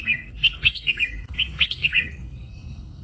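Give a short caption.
Red-whiskered bulbul singing.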